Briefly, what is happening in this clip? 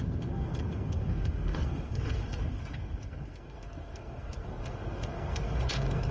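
Car driving, heard from inside the cabin.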